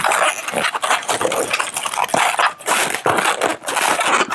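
An inflated 260 latex modelling balloon squeaking and rubbing in the hands as it is twisted into bubbles, a run of uneven, scratchy squeaks.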